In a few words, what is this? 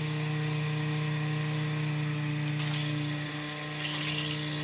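stick blender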